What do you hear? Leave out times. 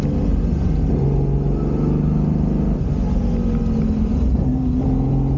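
Ferrari 250 GT Drogo's V12 engine heard from inside the cabin while driving on a mountain road, under wind and road noise. The engine's pitch climbs steadily under acceleration and drops back sharply several times as it comes off the throttle or changes gear.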